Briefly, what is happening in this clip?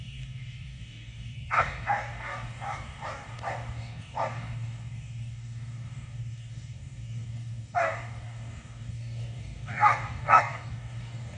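Giant Schnauzer puppy barking in scattered groups.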